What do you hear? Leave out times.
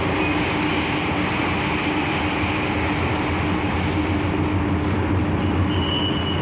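Cabin noise inside an MTR M-Train metro car on the move.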